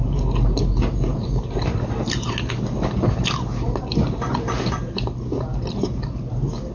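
Close-up chewing of crunchy baked clay from a clay pot, with scattered sharp crunches over a steady low hum.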